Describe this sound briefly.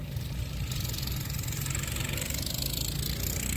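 Several box-stock racing minibikes' small single-cylinder engines running as they lap the track, a steady drone.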